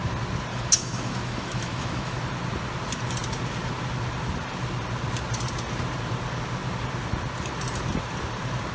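Long torque wrench torquing a bolt to spec: a few light metallic clinks and two sharp clicks, about a second in and near the end, over a steady shop hum with a faint steady whine.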